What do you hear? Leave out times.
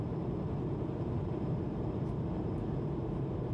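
Steady cabin noise of an Airbus A220 climbing shortly after takeoff, heard from a window seat beside the wing: its Pratt & Whitney PW1500G geared turbofan engines and the rushing airflow make a constant low rumble, with a few faint steady hums above it.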